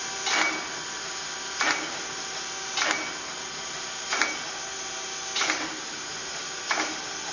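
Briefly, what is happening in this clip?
Chevalier FSG-1224AD hydraulic surface grinder running in automatic mode.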